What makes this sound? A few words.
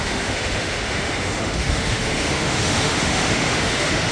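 ocean waves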